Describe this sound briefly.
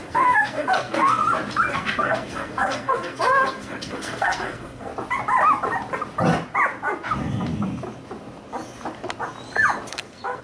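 A litter of one-week-old Border Collie puppies squeaking and whimpering, many short high cries overlapping almost without a break. A few knocks cut through.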